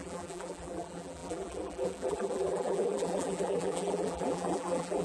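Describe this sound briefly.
Hartland model of the Ernest S. Marsh locomotive running on its track: a steady whir of its electric motor and gears with a rhythmic clicking of wheels on the rails.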